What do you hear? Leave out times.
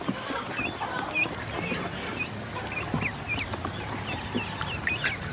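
A group of ducklings peeping continuously.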